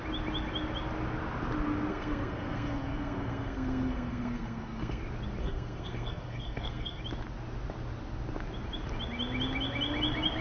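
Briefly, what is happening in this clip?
Summer outdoor ambience of insects.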